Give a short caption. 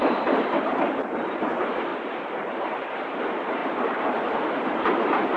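Continuous loud din of a car-body assembly line.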